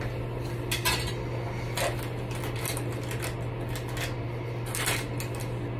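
Makeup items being picked up and set down on a bathroom counter: scattered light clicks and clinks of hard containers and tools, over a faint steady low hum.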